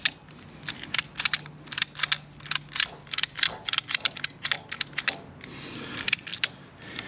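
Ratchet strap's ratchet being cranked to pull the strap tight: a quick run of sharp clicks in uneven clusters, with a short rasp near the end.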